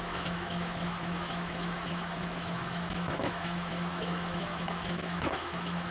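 Masking tape being handled and pressed onto a rubber balloon: faint rustling with a few short crackles and clicks, the loudest about five seconds in, over a steady low hum.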